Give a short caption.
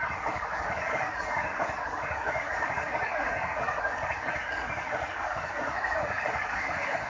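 Electric locomotive of a Rajdhani Express sounding one long horn blast as it approaches at full speed.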